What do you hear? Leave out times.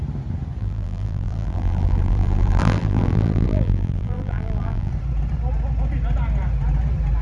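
2021 Harley-Davidson Low Rider S.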